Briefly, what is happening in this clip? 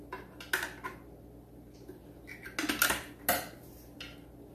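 Screwdriver clicking and scraping on the spring-loaded J-hook latches of a GM large-cap HEI distributor cap as they are pried loose: irregular metal clicks and clatters.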